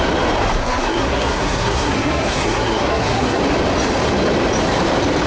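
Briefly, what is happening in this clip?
Freight train cars rolling past close by: a steady, loud rumble with the clatter of steel wheels on the rails, unchanging in level throughout.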